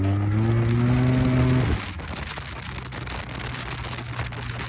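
Maxi-scooter engine accelerating, its pitch rising steadily for about two seconds until the throttle is closed and the sound drops away suddenly. It then runs on at a lower, steady note under the rush of wind and road.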